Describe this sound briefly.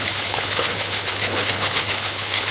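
White eraser rubbed back and forth on a glossy plastic mask to scrub off a black scuff mark. It makes faint, quick, repeated scratchy strokes.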